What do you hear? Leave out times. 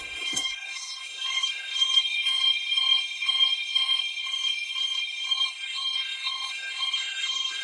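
Conventional fire alarm sounder going off, rapidly alternating between two pitches, with a steady high tone alongside.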